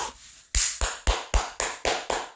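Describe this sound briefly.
A brief noisy rush.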